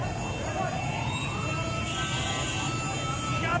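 A siren winding up in pitch over about a second, then holding one steady high tone until just before the end, over street traffic noise and voices.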